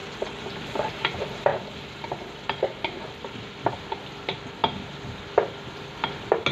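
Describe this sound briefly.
Onions sautéing in hot oil in a pot, sizzling steadily.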